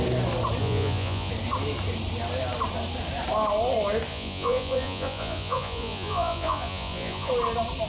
富陽自然生態公園, Taipei City, Taiwan - in the Park
Many elderly people doing exercise in the park, Bird calls, Cicadas cry
Zoom H2n MS+XY